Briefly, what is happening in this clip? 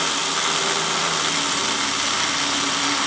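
A metalworking power tool running steadily on the steel of a dump truck bed: a continuous hissing noise with a low hum under it.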